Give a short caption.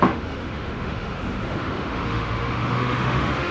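Busy street ambience: vehicles passing on the road.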